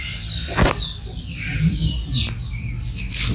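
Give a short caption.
Small birds chirping and twittering in the background.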